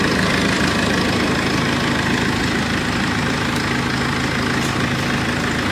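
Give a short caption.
Cummins 2.8-litre four-cylinder turbo diesel crate engine idling steadily.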